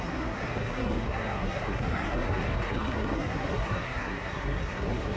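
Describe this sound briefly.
Boeing 747-400F taxiing on its four turbofan engines: a steady low rumble with a thin high whine over it.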